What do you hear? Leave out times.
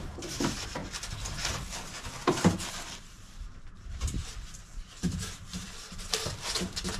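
Laminated expanded-foam insulation boards (R-Tech Insulfoam), grooved so they bend, being handled and pressed into a school bus's curved metal ceiling: irregular rubbing and scraping of the foam, with scattered knocks against the metal.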